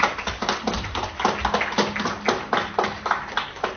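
A group of people applauding, a quick uneven patter of hand claps that stops just before the end.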